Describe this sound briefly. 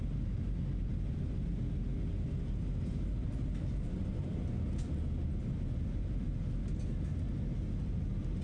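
Steady low rumble of airflow and jet engines inside an Airbus A320 cabin on approach.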